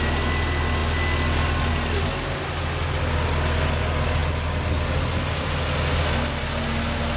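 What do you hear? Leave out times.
Heavy diesel engine of a mobile crane running steadily while its hook is hoisted.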